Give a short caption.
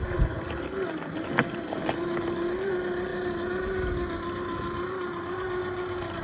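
Electric motor and gear drivetrain of a scale RC crawler whining at crawling speed. The pitch holds steady.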